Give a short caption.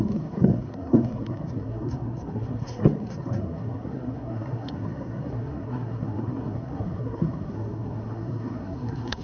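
Steady low rumble of a car's engine and tyres heard from inside the cabin while driving slowly along a rough, patched asphalt street.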